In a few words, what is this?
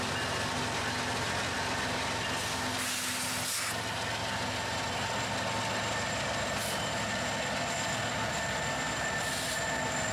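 diesel locomotive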